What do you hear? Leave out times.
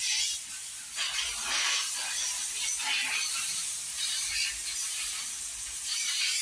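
A pressure jet spraying the scooter during cleaning, heard as a steady hiss that swells and fades as the jet moves.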